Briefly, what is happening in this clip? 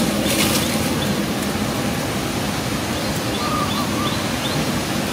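Outdoor ambience.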